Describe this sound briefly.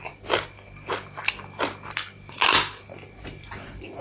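Close-up chewing and biting of raw vegetables.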